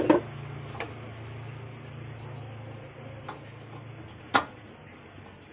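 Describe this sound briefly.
Scattered metal clinks and knocks as a stabilizer link's ball-joint stud is worked into the bracket on a front suspension strut by hand.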